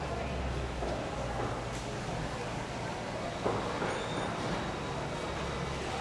Walking in the traditional market, Traffic Sound
Zoom H4n +Rode NT4